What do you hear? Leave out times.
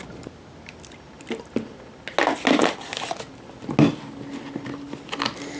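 Close handling noises: a run of clicks, scrapes and crinkling.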